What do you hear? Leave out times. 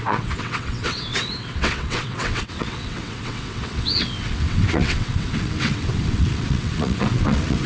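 Lumber knocking and clattering against wooden stud framing as a long rafter board is worked into place, with scattered sharp knocks throughout.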